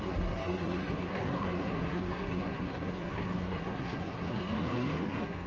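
Engines of armoured combat vehicles running with a steady, low, even drone.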